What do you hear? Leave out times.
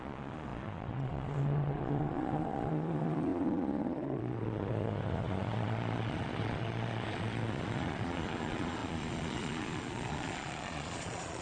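Jet airliners, among them a Boeing 737, passing low overhead on landing approach: a continuous engine rush.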